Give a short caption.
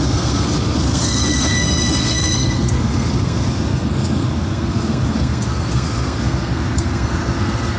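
Steady low diesel rumble of idling railway locomotives in a rail yard.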